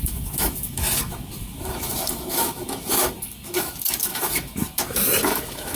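Metal tongs scraping and knocking inside a small folding steel wood stove, stirring damp pine cones that are slow to catch. Irregular scrapes and clicks, the loudest a little after five seconds in.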